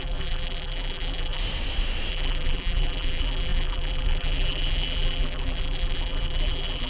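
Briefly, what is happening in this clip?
Steady hissing rush of a Starship prototype venting propellant vapour on its launch stand as propellant loading finishes in the final minutes of countdown, with a low rumble underneath.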